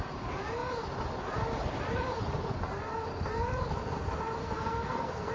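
Solar Eclipse 2.0 electric dirt bike's motor whining as it rides, the whine rising and falling in pitch with the throttle, over heavy wind rumble on the microphone.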